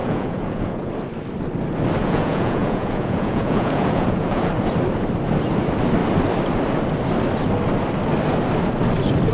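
Steady wind buffeting the microphone, easing briefly about a second in.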